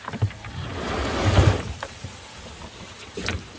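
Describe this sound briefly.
A metal hasp on a wooden box clicks open.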